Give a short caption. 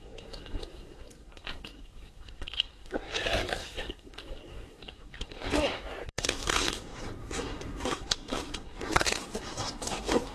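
Close-miked mouth sounds of eating spicy roasted beef bone marrow: wet chewing, lip smacks and a slurp as marrow is sucked from the bone.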